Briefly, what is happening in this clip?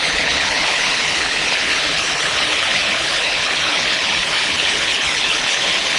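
Band sawmill running with no log in the cut: a steady, unbroken whirring hiss that holds the same level throughout.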